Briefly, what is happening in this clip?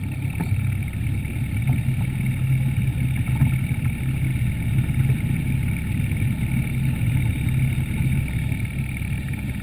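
Underwater scooter running steadily.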